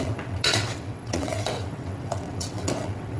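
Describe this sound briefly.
Steel ladle stirring a tomato, potato and pea mixture in an aluminium pressure cooker, clinking and scraping against the pot at irregular intervals.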